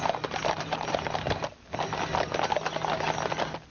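A team of Clydesdale draft horses walking on asphalt, many shod hooves clip-clopping in a dense, overlapping patter. A steady low hum runs underneath, and the sound drops out briefly about two seconds in.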